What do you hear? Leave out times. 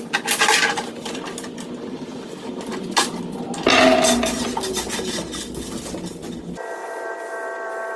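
Hand rubbing and scratching on plywood, as a rag wipes on finish and the wood is hand-sanded, in several short clips. Scattered small clicks and knocks run through it, and a steady hum is heard in two stretches.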